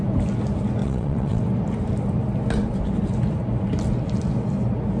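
Hands rubbing and turning raw, marinated corvina steaks on a ceramic plate: soft wet squishing. There are two light clicks, one at the start and a sharper one a little past halfway, over a steady low hum.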